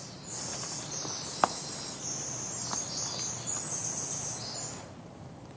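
A high-pitched, continuous chattering trill from a small forest animal, lasting about four and a half seconds, with a sharp click partway through and a fainter one a little later.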